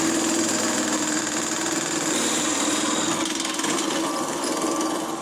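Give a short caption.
Drill press motor running while a large boring bit cuts into a thick wooden disc: a steady hum under a rough cutting noise and a high whine.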